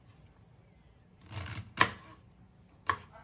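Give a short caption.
Kitchen handling sounds: a handful of separate knocks and thuds as utensils and containers are picked up and set down.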